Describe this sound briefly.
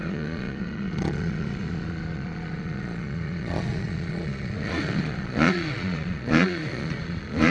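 Honda CRF250R dirt bike's four-stroke single-cylinder engine heard from on the bike, running steadily at low revs.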